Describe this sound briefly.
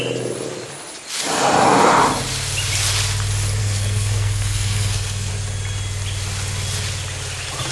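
Forest elephants vocalizing.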